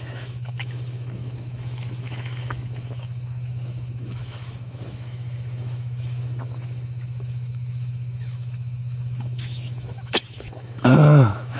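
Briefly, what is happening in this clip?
Crickets chirping in a steady, continuous high trill over a low steady hum.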